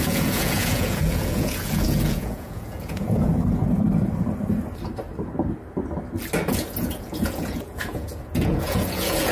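Hot water and blanched bean sprouts poured from a pot into a metal colander in a stainless-steel sink, the water rushing and splashing down the drain. Near the end come scattered clanks of metal bowls and colander, then water rushing again as the sprouts are rinsed.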